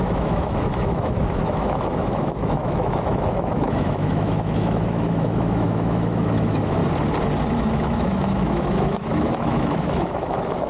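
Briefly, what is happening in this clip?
Off-road vehicle driving over a rough gravel mountain road: a loud, steady rumble of engine and tyres on gravel.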